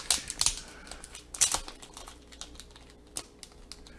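A trading card in a soft plastic penny sleeve being slid out of a rigid plastic top loader: light plastic clicks and crinkling, busiest in the first two seconds and sparser after.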